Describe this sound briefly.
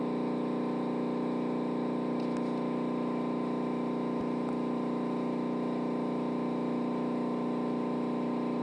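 A motor running with a steady, unchanging hum made of several fixed tones.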